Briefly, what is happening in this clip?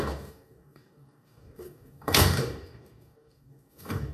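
Hard plastic knocks and thuds, about a dozen at uneven intervals, as the washing machine's bottom grille cover is pushed and snapped into place.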